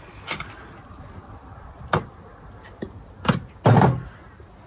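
Scattered handling knocks on a folding metal camp table as raw lamb shanks are set on a plastic cutting board and a glass flour jar is picked up. There are about five short knocks, the loudest a dull thump about three and a half seconds in.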